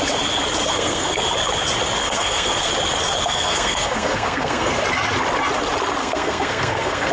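Flood-swollen jungle river flowing fast past the bank, a steady rush of water with small splashes. A steady high whine runs over it and cuts off about three and a half seconds in.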